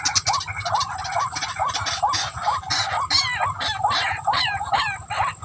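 Rail (tikling) calling: a steady run of short, squeaky rising notes, about three a second, with higher sliding calls overlapping through the middle.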